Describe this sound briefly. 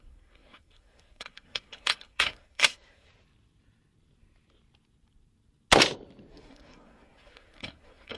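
Shots from a 5.56 AR-15 carbine with a mid-length BCM upper and BCM compensator: eight loud shots in all.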